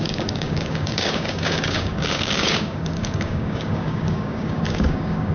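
A GoPro chest-mount harness being handled: irregular rustling of its straps and clicks of its plastic fittings, with the longest rustle about two seconds in.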